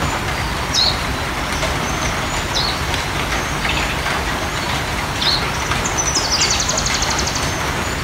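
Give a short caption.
Rain falling as a faint steady hiss, with birds calling over it.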